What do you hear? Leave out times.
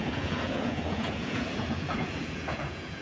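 A train passing close by.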